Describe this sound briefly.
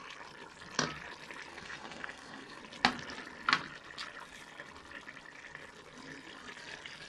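Minced meat and yogurt simmering in a steel pot, a steady faint bubbling hiss as its liquid cooks off. Three sharp knocks against the pot come between about a third and half way through.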